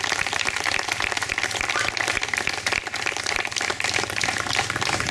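Small crowd applauding, many hands clapping, dying away near the end.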